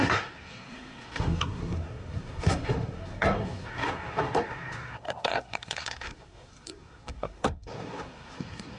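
Clicks, knocks and rattling from things being handled in a vehicle, including a hand rummaging in the centre console. A single sharp click about seven seconds in is the loudest.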